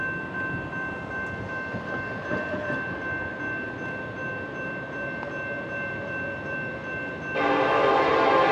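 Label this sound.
train horn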